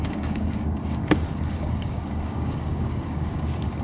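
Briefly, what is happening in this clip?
A small fishing boat's motor running steadily with a low, even hum, while a fish is played on the rod.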